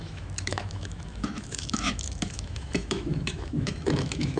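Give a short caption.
Close-miked chewing and mouth sounds of people eating soft food, with frequent short clicks and scrapes of a steel spoon against stainless-steel plates and bowls.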